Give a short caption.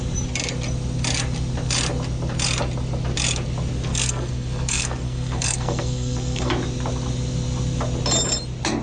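Semi truck's diesel engine idling steadily.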